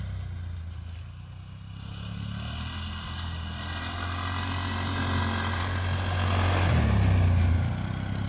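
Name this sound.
ATV engine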